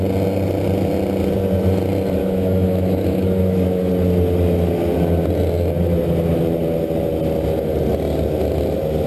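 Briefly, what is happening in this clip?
Racing kart engine heard from onboard at race pace.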